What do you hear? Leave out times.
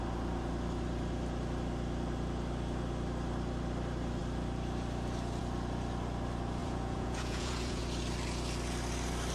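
Pressure washer's gas engine running steadily.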